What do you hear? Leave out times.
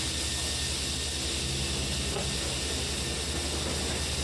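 Industrial vacuum hose sucking up spent blasting sand, a steady rushing hiss over a low machine hum.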